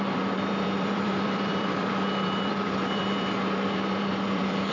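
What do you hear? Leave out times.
Steady machinery noise during cargo-plane unloading. First comes a steady low hum with a higher whine and a few short repeated beeps.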